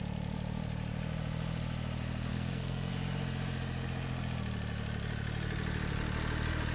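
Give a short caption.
MV Agusta Superveloce 800's three-cylinder engine idling steadily.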